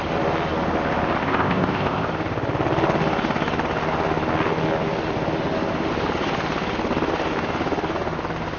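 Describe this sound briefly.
UH-60 Black Hawk helicopter hovering low with a sling load, its rotor and twin turbines running steadily.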